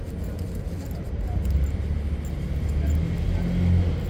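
Low engine rumble of a motor vehicle close by, swelling to its loudest near the end.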